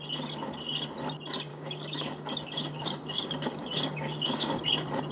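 Wood being turned on a foot-treadled pole lathe: a repeated rasping scrape of the cutting tool on the spinning wood, over a steady low hum.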